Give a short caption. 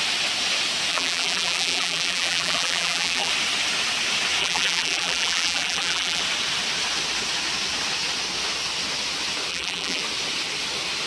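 Small waterfall splashing down stacked stones.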